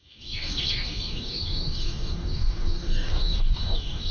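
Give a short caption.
Outdoor ambience: birds chirping over a steady noisy bed, with short mechanical clicks and rattles.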